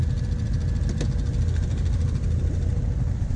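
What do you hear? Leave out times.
ATV engines running at low revs, the nearest one idling steadily close by, while other quads crawl through mud.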